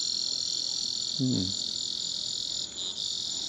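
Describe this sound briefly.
Steady, high-pitched night chorus of insects and frogs.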